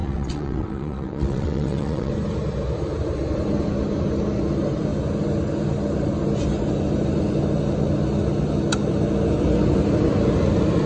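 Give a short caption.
1966 Frigidaire Prestige AEP 8MK window air conditioner running, with a steady hum and the rush of its fan. A few sharp clicks come through.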